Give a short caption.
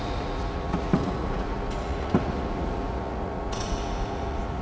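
A steady hum of several held tones, with a few light clicks and knocks.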